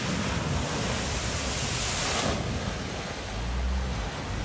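Floodwater rushing and spraying as a Renault SUV pushes through a flooded ford, its bow wave surging around the wheels; the splashing is loudest for the first couple of seconds and then eases, with the car's engine humming low underneath near the end.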